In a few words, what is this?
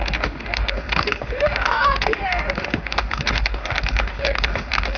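horse hooves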